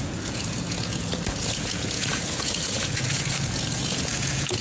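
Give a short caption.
Bare hands crumbling pressed charcoal balls: a dry, gritty crunching with loose charcoal powder sifting and pattering down.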